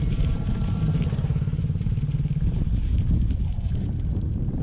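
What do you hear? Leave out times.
Wind rumbling on the camera microphone while a mountain bike rolls along a dirt road, with tyre noise from the road surface.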